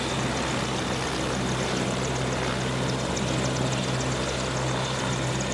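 AgustaWestland AW101 Merlin helicopter's three turboshaft engines and rotor running steadily, with a thin high turbine whine over a deep steady hum.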